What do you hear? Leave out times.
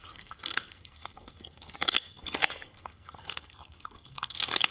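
Siberian husky eating raw meat from a stainless-steel bowl.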